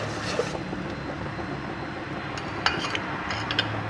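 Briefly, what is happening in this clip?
Metal ladle stirring thick, milky kheer (rice pudding) in a metal pot on the stove, scraping along the pot with a few sharp clinks and knocks against it.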